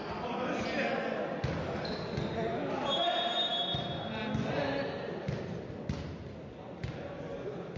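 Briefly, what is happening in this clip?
Volleyball match sounds in an echoing sports hall.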